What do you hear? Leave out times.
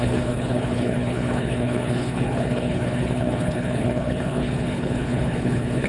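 Can-Am Outlander 1000 XT ATV's V-twin engine running at steady high revs under load as the tracked machine ploughs through deep powder snow.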